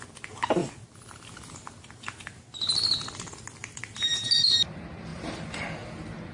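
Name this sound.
monkey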